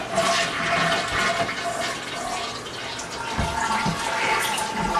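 Toilet flushing: water rushing, with a faint steady whistle running through it.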